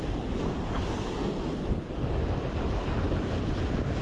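Ocean surf washing over and breaking against jetty rocks, with strong wind buffeting the microphone into a steady low rumble.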